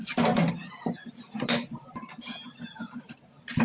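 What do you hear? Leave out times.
Hand work on an opened LED monitor's sheet-metal chassis and power-supply board, with a screwdriver and bare hands: scattered clicks, scrapes and metal knocks.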